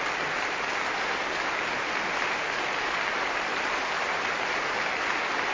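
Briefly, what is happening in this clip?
Small crowd applauding steadily.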